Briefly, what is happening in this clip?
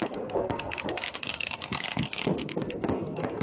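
Fireworks crackling and popping, with many sharp cracks scattered throughout, over the noise of a large crowd.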